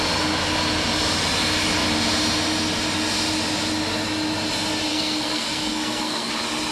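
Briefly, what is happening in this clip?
Boeing 777's twin Pratt & Whitney PW4084 turbofan engines running at low power just after start.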